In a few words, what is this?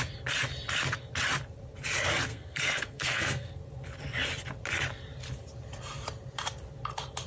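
paintbrush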